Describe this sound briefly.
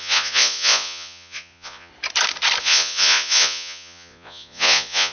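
Hand ratchet clicking in four quick bursts of rapid strokes, tightening fasteners on the intake.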